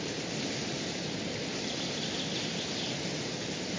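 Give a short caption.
Shallow river rushing steadily over rocks.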